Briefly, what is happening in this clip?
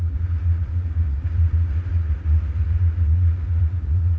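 Wind buffeting the microphone of a camera moving fast down a road, a steady low rumble with road noise.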